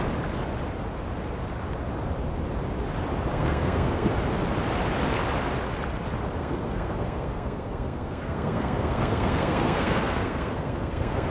Canet den Berenguer, Valencia, Spain - LIQUID WAVE Agitated Sea, Medium Waves, From 5m in the Water
Canet de Berenguer, SPAIN
Beach at night, recorded in the water at 5m from the beach
REC: Sony PCM-D100 ORTF
7 August 2018